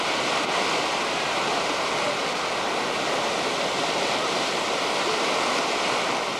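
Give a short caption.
Small waves breaking and washing up on a beach.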